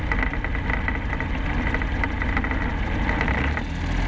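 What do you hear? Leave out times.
Propeller aircraft engine running through a take-off from grass and the climb-out.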